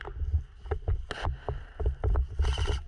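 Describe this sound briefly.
Heavy low rumble of movement or wind buffeting the microphone, starting suddenly, with a quick, irregular series of sharp clicks and knocks and a few short rustles.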